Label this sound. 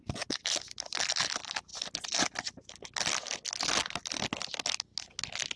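card pack wrapper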